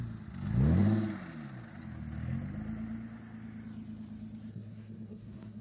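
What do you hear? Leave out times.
2006 Kia Sorento's engine revving hard through a doughnut on grass.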